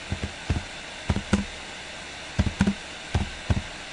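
Computer keyboard being typed on: short, sharp key clicks in irregular little runs with brief pauses between them.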